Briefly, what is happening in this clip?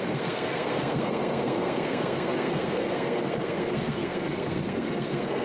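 Class 66 diesel freight locomotive.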